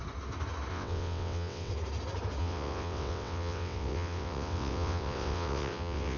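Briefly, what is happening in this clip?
Big Thunder Mountain Railroad mine-train roller coaster running along its track: a steady, loud low rumble of the wheels on the rails with rattling from the cars as the train passes through a rock tunnel.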